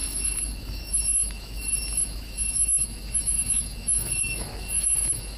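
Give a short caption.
Insects calling: a high, thin trill pulsing on and off in a regular rhythm, over a steadier, lower buzz.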